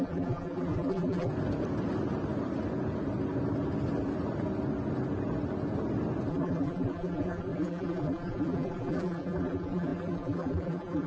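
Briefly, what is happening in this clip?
Diesel engine of a UD Quester GWE 330 tractor unit running steadily at cruising speed, with tyre and road noise, heard inside the cab.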